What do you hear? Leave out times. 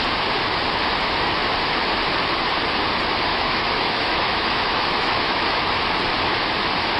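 Steady rushing of a waterfall and river whitewater.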